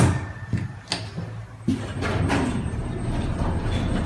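Schindler 300A hydraulic elevator: a sharp click, then the sliding doors close with a thud just before two seconds in. A steady low hum follows as the car starts to move.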